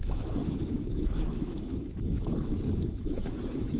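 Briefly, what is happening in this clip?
Low, uneven noise of wind and water on an action camera's microphone aboard a kayak.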